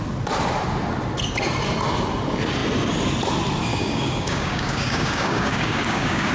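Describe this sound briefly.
Tennis rally on an indoor hard court.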